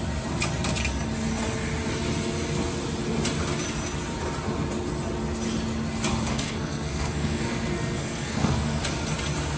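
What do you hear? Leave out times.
Automated engine bearing production machinery running: a steady mechanical din with a constant hum, and scattered sharp clicks and clacks from the feeders and air-cylinder actuators.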